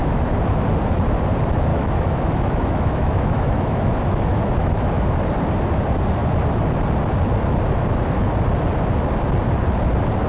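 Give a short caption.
Steady rush of airflow over a wing-mounted camera on an electric Sonex Xenos motor glider in cruise, an even roar with no distinct engine tone standing out.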